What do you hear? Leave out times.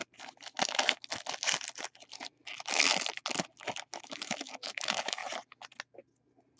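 Card box handled with scattered taps and rustles.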